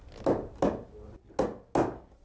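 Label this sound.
wood knocking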